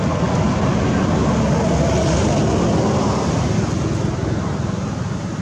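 Road traffic noise: a steady rushing that swells through the middle as a vehicle passes, then eases off.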